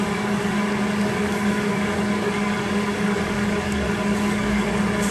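A steady machine hum with a low hiss, holding one even pitch throughout.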